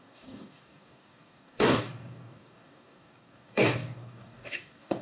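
Small hammer tapping a nail through wet goatskin into the wooden rim of a bodhran frame, fixing the new drum head. Two sharp blows about two seconds apart, then two lighter taps near the end.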